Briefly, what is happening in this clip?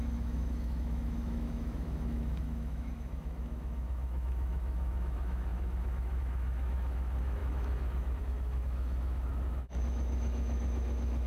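Diesel locomotive idling out of sight: a VIA Rail F40PH-2's EMD 16-645 two-stroke V16 diesel, giving a steady low hum that holds even throughout.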